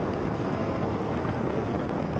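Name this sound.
car engine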